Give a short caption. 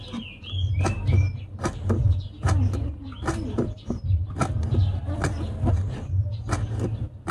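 A small knife slices a crisp green winged bean on a wooden chopping board: a run of irregular sharp chops as the blade cuts through the pod and taps the board.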